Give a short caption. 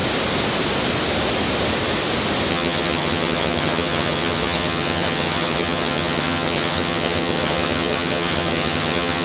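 Water pouring over a low-head dam spillway: a steady, unbroken rush of falling water, loud enough to drown out a voice.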